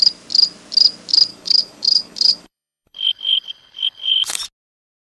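Crickets chirping: a high chirp repeated evenly about three times a second, eight times, then after a short pause a lower chirp in a few quick short runs. A brief sharp noise near the end.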